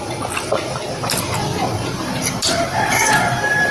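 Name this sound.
rooster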